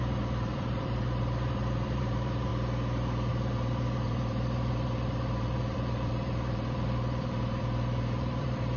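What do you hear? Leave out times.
Cessna 182's piston engine and propeller droning steadily in flight, heard from inside the cabin.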